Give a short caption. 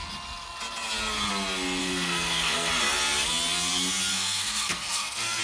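Angle (disc) grinder cutting through the rusted sheet metal of an old truck cab's dash, in two long cuts with a short pause between them. Its whine sags and recovers as the disc bites and eases off.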